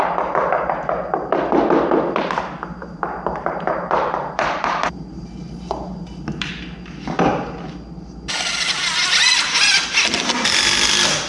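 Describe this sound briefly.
Cordless impact driver driving long masonry screws through a speaker bracket into concrete and brick, in bursts.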